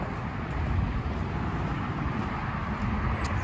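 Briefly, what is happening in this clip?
Footsteps on a paved footpath while walking, with wind rumbling on the microphone.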